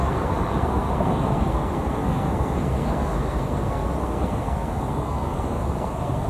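Low, steady rumble of a ČD class 814 Regionova diesel railcar receding along the line, slowly fading.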